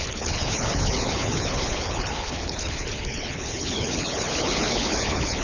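Black Sea waves washing onto a pebble beach: a steady rush of surf that swells slightly as each wave breaks.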